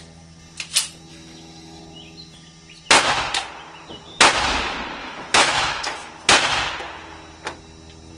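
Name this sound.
pistol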